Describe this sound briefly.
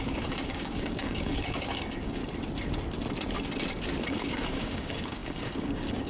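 Old 26-inch Specialized hardtail mountain bike ridden over rough, leaf-covered singletrack: the chain slaps against the frame and loose parts rattle, with frequent sharp clacks over the steady noise of the tyres rolling through dry fallen leaves.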